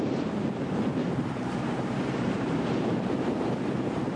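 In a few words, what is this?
sailboat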